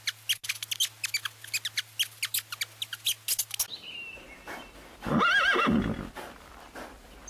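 Rats squeaking in a fast run of short, high squeaks over a low hum, stopping about three and a half seconds in. A little later a horse whinnies once with a wavering, up-and-down pitch, the loudest sound here.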